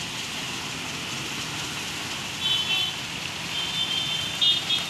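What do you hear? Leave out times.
Traffic noise on a flooded road, with a steady wash of water and engines.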